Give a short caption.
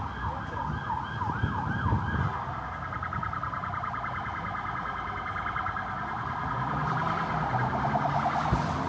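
Emergency vehicle siren changing its pattern: a slow wail falling in pitch.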